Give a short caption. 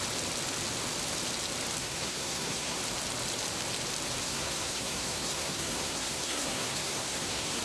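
Falling water pattering steadily onto stone and wet ground: rain and waterfall spray coming down over the ruins, an even hiss with no break or change.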